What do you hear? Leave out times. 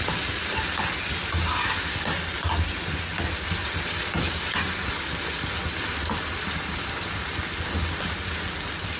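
Tomato paste and tomatoes sizzling in butter in a frying pan while a spoon stirs them, knocking and scraping against the pan at irregular intervals.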